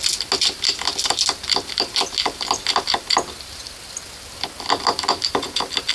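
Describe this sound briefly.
Fox squirrel gnawing on an antler.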